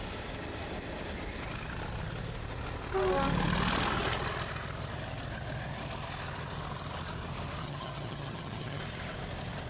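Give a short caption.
Class 37 diesel locomotive's English Electric engine running as it approaches and passes.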